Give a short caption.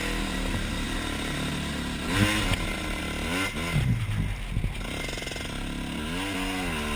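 125 cc two-stroke kart engine heard close from onboard, revving up and down in short rising and falling sweeps as the kart pulls away.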